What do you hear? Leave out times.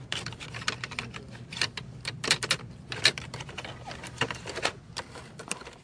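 Hands rummaging through a box of hard plastic Easter egg tongs on card-backed tags, the pieces clicking and rattling against each other in quick, irregular taps.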